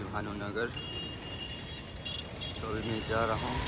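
Outdoor city background: a steady low rumble of road traffic, with a voice heard briefly twice.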